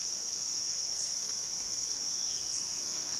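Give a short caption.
Tropical forest insects keep up a steady high-pitched drone.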